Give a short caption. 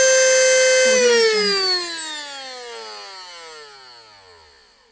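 Electric coffee grinder grinding beans. A short pulse of the motor winds up and spins down.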